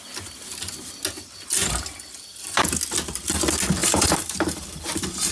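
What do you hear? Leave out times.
Rusty chainsaw chain being handled and pulled around its guide bar and drive sprocket: the metal links clicking, rattling and scraping in irregular bursts.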